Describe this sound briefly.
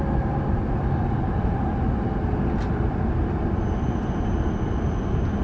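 Steady rumble and rushing noise of a Tohoku Shinkansen train in motion, heard from inside the passenger car, with a few faint clicks.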